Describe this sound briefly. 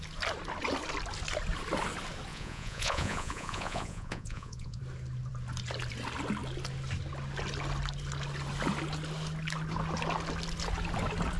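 A small boat's motor hums steadily, its pitch dropping and rising a little a few times, under irregular splashing and lapping of water against the hull.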